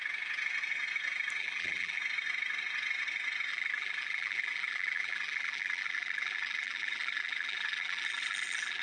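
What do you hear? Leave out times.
The sound decoder in a Bachmann OO-gauge class 37 model plays an English Electric 12CSVT diesel engine running steadily through the model's small loudspeaker, with little bass.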